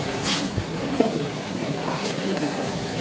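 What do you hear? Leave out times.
Steady hum inside an airliner cabin, with a few sharp clicks and knocks along the way.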